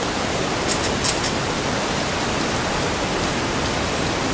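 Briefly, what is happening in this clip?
Steady hiss throughout.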